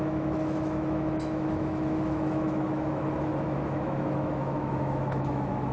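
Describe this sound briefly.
Inside a moving city bus: the engine and drivetrain drone steadily over road noise, their pitch rising and falling a couple of times as the speed changes.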